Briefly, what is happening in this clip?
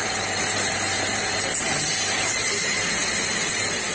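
Siemens ADVIA 1800 clinical chemistry analyzer running: a steady hum and high hiss from the machine.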